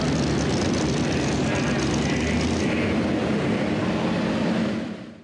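Supercharged engine of a super modified two-wheel-drive pulling truck running loud and steady under load as it pulls the sled; the sound fades out near the end.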